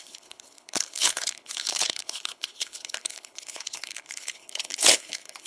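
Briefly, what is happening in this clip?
Basketball trading-card pack wrappers being torn open and crumpled by hand: a long run of irregular crinkling and ripping.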